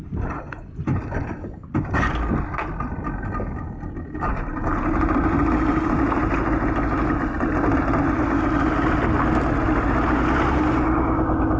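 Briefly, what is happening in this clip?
Outboard motor on a small fishing boat: a few clunks and knocks at the motor.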